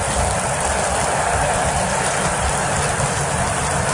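Steady rain falling, with drops landing on the camera itself, over a low rumble.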